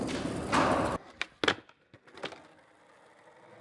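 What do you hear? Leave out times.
Skateboard wheels rolling on concrete pavement, broken by sharp tail pops and board landings.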